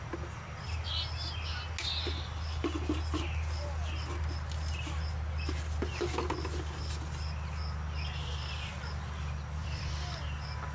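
Hand-handling noises from irrigation pipe and fittings being fitted together, with two sharp clicks and a few soft knocks, over a low steady hum. Birds chirp faintly, and one high note repeats about twice a second.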